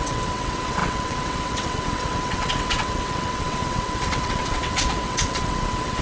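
Computer keyboard keystrokes and mouse clicks: a scattering of faint, irregular clicks, the sharpest about five seconds in, over a steady faint high-pitched tone.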